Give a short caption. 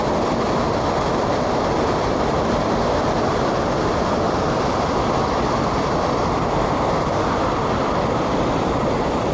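Creek water rushing over a rocky riffle, a loud, steady rush close to the microphone.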